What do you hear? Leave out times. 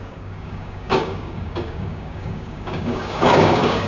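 Stainless-steel dishes and a large steel tray clanking and scraping as they are handled and set on a rack at a kitchen sink. The knocks are irregular.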